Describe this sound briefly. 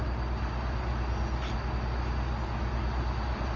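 Heavy diesel engine idling steadily, a low even rumble with no change in speed.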